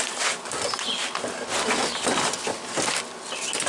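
A chair being shifted back into place on wooden deck boards: scattered knocks and scrapes, with one sharp knock a little past two seconds in.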